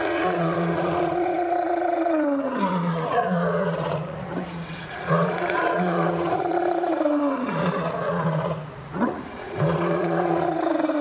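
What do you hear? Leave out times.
A male lion roaring, a series of about seven roars that each swell and fall in pitch; the first three are long, the later ones shorter and more spaced out.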